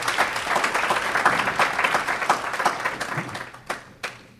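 Audience applauding, a dense patter of many hands that dies away about three and a half seconds in, with a few last single claps.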